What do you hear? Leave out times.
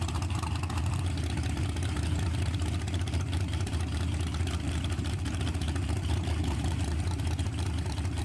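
Drag cars at a street race: loud engines held at the line.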